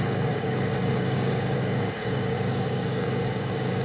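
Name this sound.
hum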